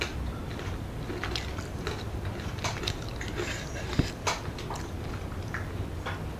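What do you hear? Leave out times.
A person chewing and biting, eating rice and curry by hand: a steady run of many short clicks and mouth noises throughout, with a few louder ones.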